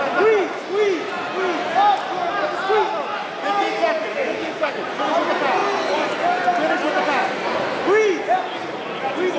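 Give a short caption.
Crowd of spectators and coaches talking and calling out all at once: many overlapping voices, none standing out clearly.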